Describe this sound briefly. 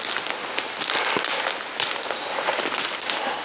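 Footsteps crunching through wet leaf litter and dead sticks on a woodland floor, with irregular sharp twig cracks.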